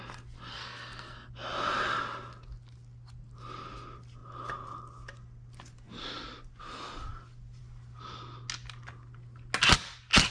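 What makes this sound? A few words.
ratchet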